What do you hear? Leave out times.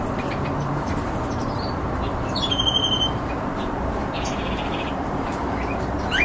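Small caged finches chirping.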